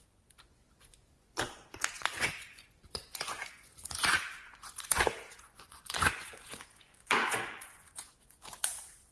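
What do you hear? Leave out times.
Floam (foam-bead slime) crackling and crunching as hands pull it out of a plastic case and squeeze it, in irregular clusters of sharp crackles.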